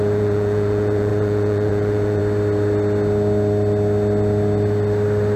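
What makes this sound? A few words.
RC plane motor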